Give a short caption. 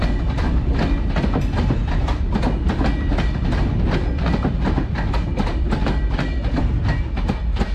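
Passenger coaches of an intercity train rolling past close by, their wheels clattering over the rail joints in a rapid, steady run of clicks over a low rumble.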